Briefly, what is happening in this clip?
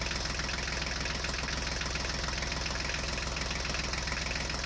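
A mini tractor's engine running steadily with a low, even, pitched hum.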